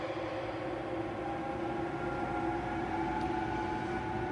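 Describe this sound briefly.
A dark ambient drone.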